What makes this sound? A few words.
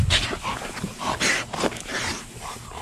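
dog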